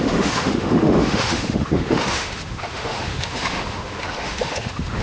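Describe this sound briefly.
Feet wading and splashing through shallow seawater, with gusts of wind buffeting the microphone.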